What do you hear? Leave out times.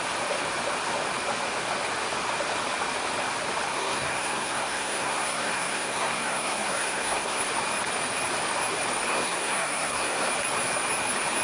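Steady forest ambience.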